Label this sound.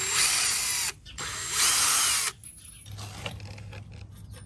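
cordless drill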